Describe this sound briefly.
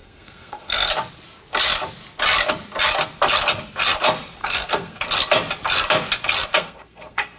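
Hand ratchet with a 24 mm socket backing out a frame-extension bolt.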